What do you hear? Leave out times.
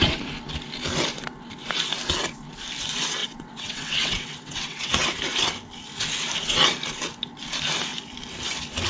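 Silicone spatula stirring diced strawberries and sugar in a nonstick pot, irregular wet scraping strokes, while the sugar dissolves over medium-low heat.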